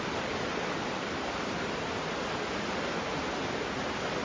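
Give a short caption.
Small waterfall pouring into a rocky pool.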